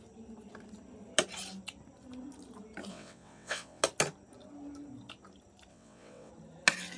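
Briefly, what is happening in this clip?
Spoons and cutlery clinking against plates and bowls while eating, about half a dozen sharp, short clinks at irregular intervals.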